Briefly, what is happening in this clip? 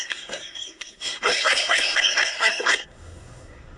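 Dogs giving a rapid series of short, rising-and-falling yelping howls.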